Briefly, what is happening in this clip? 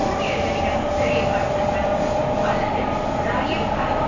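Inside an SMRT C151 metro car as it gathers speed: the traction motors give a rising whine in several tones over the steady rumble of wheels on rail.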